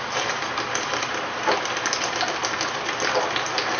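A person drinking beer from a glass bottle: faint gulping with small, irregular liquid ticks and fizzing crackle as the beer runs out of the bottle.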